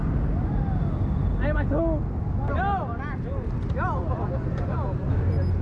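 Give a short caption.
Steady wind noise on the microphone of a camera riding a bicycle, over city road traffic.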